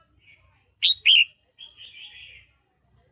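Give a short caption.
Red-whiskered bulbul calling in short phrases of quick, falling notes.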